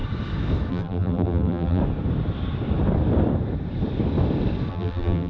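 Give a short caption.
John Deere tractors with trailed mowers, running steadily as they mow grass, heard from a distance.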